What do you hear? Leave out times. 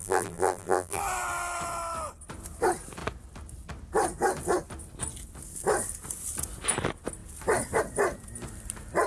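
Dog barking repeatedly in short, sharp barks while facing off with a cougar.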